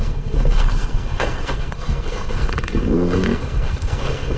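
Leather welding gloves with fabric cuffs being handled and folded in the hands, rustling with scattered sharp clicks. About three seconds in, a man gives a brief hum.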